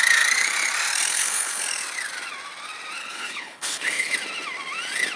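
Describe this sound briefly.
Traxxas Summit RC truck's brushed 775 electric motor and geared drivetrain whining under throttle. The pitch rises and falls as the throttle is worked, and the whine breaks off briefly several times as the driver lets off.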